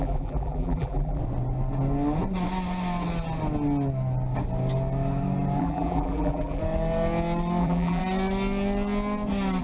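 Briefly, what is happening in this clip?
Race car engine heard from inside the stripped, caged cockpit under hard driving.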